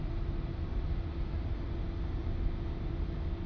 Sobieskiego housing complex - bench in front of laundry
(binaural recording) recorded in front of a laundry. hum of commercial washing machines. employees talking a bit. (roland r-07 + luhd PM-01 bins)
11 August 2019, ~22:00